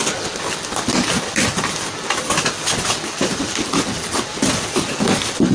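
A kitchen knife cutting the packing tape on a cardboard shipping box, a run of irregular scratches and clicks; near the end the cardboard flaps are pulled open.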